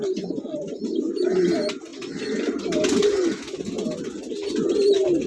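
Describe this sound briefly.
Domestic pigeons cooing: repeated low, rising-and-falling coos from several birds, overlapping one another.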